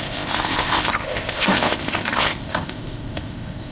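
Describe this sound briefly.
Hands crumbling lumps of dry cement into a basin of water and kneading them into a wet paste: irregular sloshing, splashing and squelching, with sharp gritty crackles from the crumbling cement.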